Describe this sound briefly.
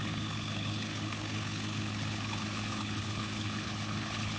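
Pipistrel Sinus motorglider's Rotax 912 four-cylinder engine and propeller running steadily at taxi power.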